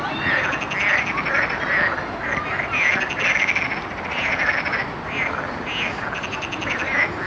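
A chorus of many frogs calling at once. The calls overlap and repeat one after another, each a quick train of rapid pulses.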